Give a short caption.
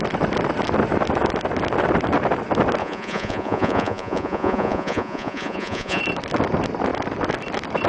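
Wind buffeting the microphone while riding, with rattling and road noise; no clear horn note stands out.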